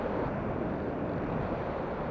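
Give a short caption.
Steady rush of wind and airflow over an RC plane's onboard camera in flight, with no motor whine.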